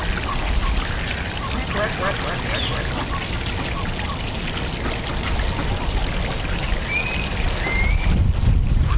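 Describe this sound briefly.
A flock of flamingos calling, a few short calls over a steady outdoor background.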